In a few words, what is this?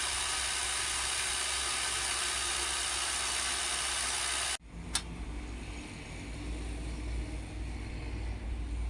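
drill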